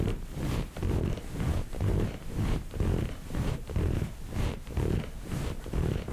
Person standing up, sitting down and rocking on leather couch. Leather stretching and squeaking. Can be used for foley and movements across materials and leather. Recorded with a zoom H6 recorder/ microphone on stereo. Recorded in South Africa Centurion Southdowns estate. This was recorded for my college sound assignment.